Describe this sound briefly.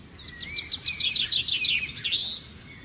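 Several songbirds chirping and singing.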